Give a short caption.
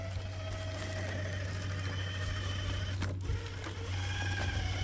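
Traxxas TRX-4 K10 scale RC crawler's electric motor and drivetrain whining as it creeps over rocks, the whine rising and falling with the throttle over a steady low hum. There are a few sharp knocks of the tires and chassis against rock.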